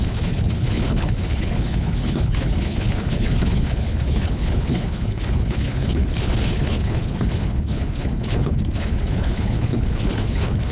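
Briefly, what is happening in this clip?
Heavy rain falling in a steady, dense hiss, with a few short low thumps now and then.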